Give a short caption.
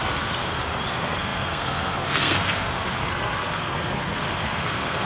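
Steady high-pitched drone of forest insects.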